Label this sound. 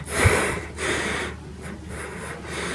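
breathing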